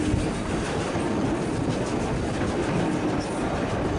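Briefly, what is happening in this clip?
Steady running noise of a steam-hauled wooden passenger carriage in motion, heard from an open window: wheels clattering on the rails, with wind.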